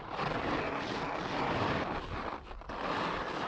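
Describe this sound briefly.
Skis scraping across hard, icy snow on a steep descent, the noise coming in long runs broken by short pauses as the skier turns.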